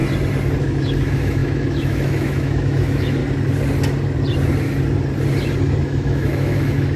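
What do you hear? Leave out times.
FS64 level-crossing bell ringing steadily in a continuous repeating pattern, the warning that the crossing is closing for an approaching train.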